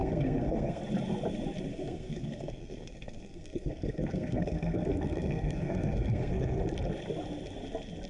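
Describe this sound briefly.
Scuba diver breathing through a regulator underwater.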